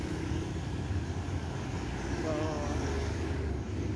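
Steady low rumble of a pet trolley's wheels rolling over rough concrete pavement, with a brief voice about two and a half seconds in.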